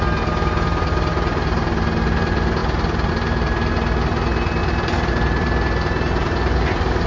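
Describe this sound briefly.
BÄR tail lift's electro-hydraulic pump running steadily as it raises the chequer-plate platform and folds it up closed.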